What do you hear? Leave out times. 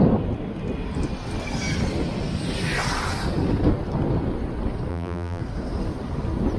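Wind buffeting the microphone of a camera riding along a street, with road rumble, a continuous low rumble.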